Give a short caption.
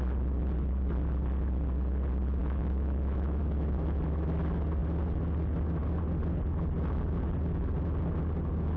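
Motorcycle engine running steadily while riding, loud, with an unbroken low drone.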